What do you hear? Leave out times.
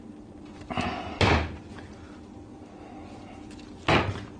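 Metal camera battery plate and mount hardware being handled and screwed onto a camera.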